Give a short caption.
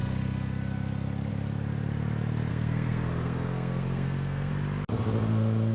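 Motorcycle engines passing one after another through bends, their pitch rising and falling as the riders open and close the throttle. The sound switches abruptly from one bike to the next a few times.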